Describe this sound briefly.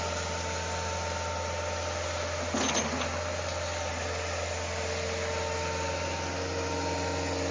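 Bobcat S130 skid-steer loader's four-cylinder Kubota diesel engine running steadily as the loader is driven and works its bucket.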